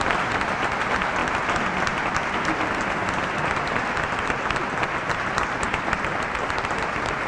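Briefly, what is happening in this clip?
Audience applauding, breaking out suddenly and holding steady.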